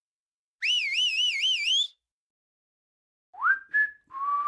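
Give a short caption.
Human whistling: a string of short separate whistles with gaps between them.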